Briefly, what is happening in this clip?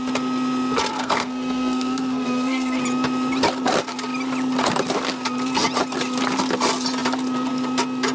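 Kubota KX080 diesel excavator at work: a steady engine drone with many sharp knocks and scrapes as the bucket works concrete, rock and dirt.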